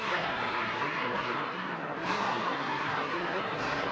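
Live ice hockey play: a steady wash of skates on the ice and rink noise, with two sharp knocks from sticks and puck, one about two seconds in and one near the end.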